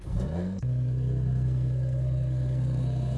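Lexus IS300's 2JZ-GE inline-six engine cranking and catching about half a second in, rising briefly in pitch and then settling into a steady idle. It runs through freshly installed aftermarket headers, which the owner says have a small exhaust leak.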